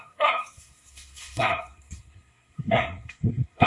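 A dog barking about four times in short, separate barks, with a few low knocks near the end.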